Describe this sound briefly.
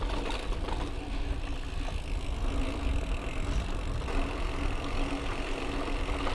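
Mountain bike being ridden over a dirt trail: a steady low rumble of wind on the camera microphone, with tyre and drivetrain rattle over the ground.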